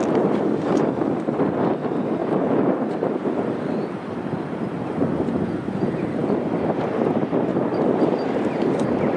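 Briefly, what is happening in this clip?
Wind buffeting an outdoor microphone in a steady, uneven rush, with a few faint clicks.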